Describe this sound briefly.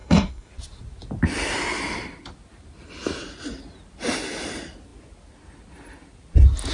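A person breathing hard through a short bout of exercise: loud, irregular breaths and sighs.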